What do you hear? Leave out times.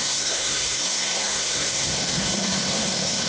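Dyson cordless stick vacuum cleaner blips on for a moment.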